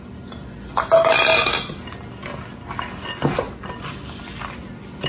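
Chopped walnuts tipped from a small glass bowl into a glass mixing bowl of batter, with a brief glassy clatter and clink about half a second in. After that a wooden spoon scrapes and stirs through thick batter against the glass, with a few light knocks.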